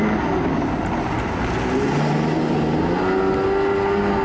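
Stand-up jet ski engine running at speed, close to the handlebars, over rushing wind and water. Its pitch drops about two seconds in and climbs again about a second later.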